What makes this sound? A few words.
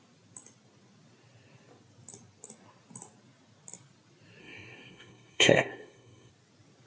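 computer mouse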